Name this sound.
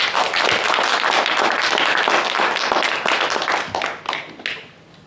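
audience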